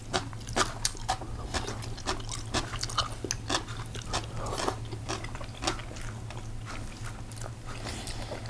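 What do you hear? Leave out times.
Close-up eating sounds: a person chewing and crunching Korean home-cooked food, with scattered sharp clicks.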